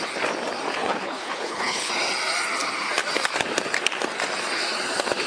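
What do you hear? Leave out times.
Aftermath of an explosion: a loud, steady rushing din of a fleeing crowd, with voices shouting and a few sharp cracks scattered through it.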